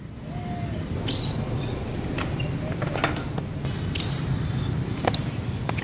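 A steady low rumble of street traffic, with a handful of sharp clacks from a BMX bike on stone paving as the rider lands, bails and the bike drops to the ground.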